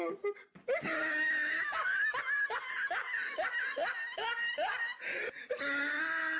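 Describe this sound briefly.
Loud laughter.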